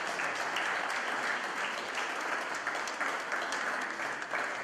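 A small audience applauding, many hands clapping steadily at the close of a piece.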